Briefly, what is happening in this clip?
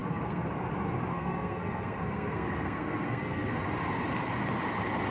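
Steady background rumble and hiss with no distinct events.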